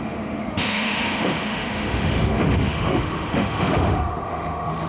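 205-series commuter train's pneumatic doors closing: a sudden loud hiss of compressed air about a second in, with several knocks as the doors slide and bump shut over the next few seconds, then a faint steady hum.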